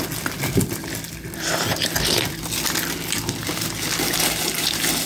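Disposable plastic glove crinkling and rustling as a gloved hand handles a piece of fried chicken, with scattered small crackles.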